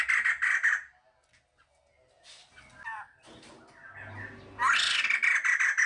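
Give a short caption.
Female white-crested laughingthrush calling.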